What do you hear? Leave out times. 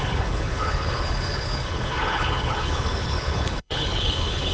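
Road traffic with a steady low rumble and vehicle horns honking in several short bursts.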